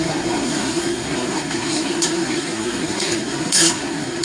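A metal spatula stirring curry in a steel wok, with four short scrapes against the pan in the second half. A steady hum from a kitchen fan or appliance runs underneath.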